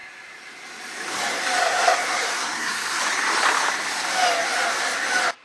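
Electric passenger train passing close at speed, the rush of wheels on rails swelling about half a second in and staying loud, with some whining tones through it. It cuts off suddenly near the end.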